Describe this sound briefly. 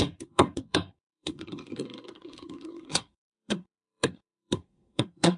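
Small magnetic balls clicking sharply as they snap onto one another, one or a few at a time at an uneven pace.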